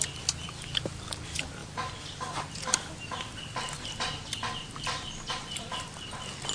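Chickens clucking in short repeated notes, with a thin steady high tone joining from about three seconds in.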